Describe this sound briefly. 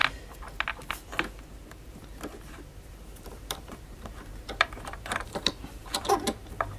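Small irregular metallic clicks and rattles from a steel desk clamp's screw and its sliding T-bar handle being turned by hand to tighten the clamp.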